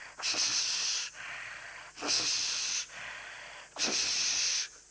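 A man imitating a handsaw with his mouth: rhythmic hissing strokes, each about a second long, a louder, harsher stroke alternating with a softer one like the push and pull of the blade.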